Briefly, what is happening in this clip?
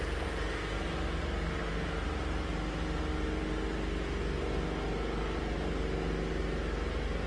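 A steady engine drone with an even low hum and a constant pitch, running without change.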